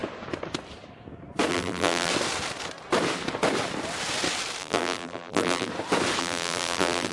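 Consumer aerial fireworks bursting overhead: a rapid series of sharp bangs about a second apart, with a continuous rush of noise between them.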